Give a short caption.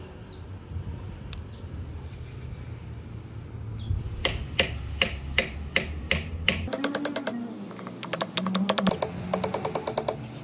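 Hammer tapping wooden wedges into the top of a rosewood axe handle to lock it in a double-bit axe head's eye.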